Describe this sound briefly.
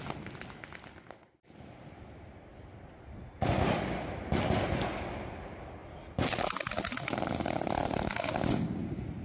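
Fireworks going off.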